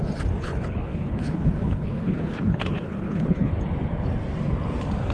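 Steady low wind noise on the microphone, broken by a scattering of short sharp clicks and ticks from a spinning reel and rod being handled while a smallmouth bass is played up through an ice-fishing hole.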